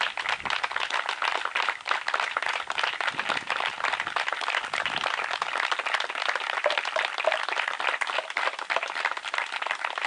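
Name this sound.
applause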